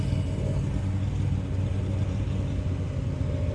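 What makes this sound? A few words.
motor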